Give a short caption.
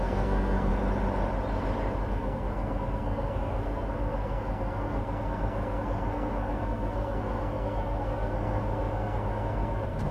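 Heavy-duty Volvo 780 diesel truck running under way, heard from inside the cab, its engine pitch rising and falling.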